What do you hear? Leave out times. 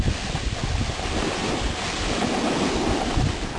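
Wind buffeting the camera's microphone.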